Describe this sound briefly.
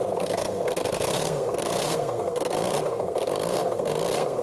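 1980 Honda CB750C air-cooled inline-four engine running in a kart frame.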